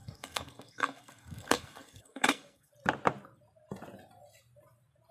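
Thin plastic water bottle crackling and clicking in the hand as a hole is poked through it with a nail, a string of sharp clicks and knocks, the loudest about two and three seconds in.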